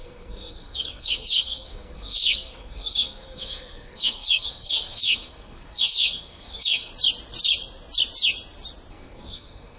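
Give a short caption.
House sparrow chirping.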